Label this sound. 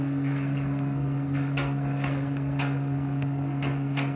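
hum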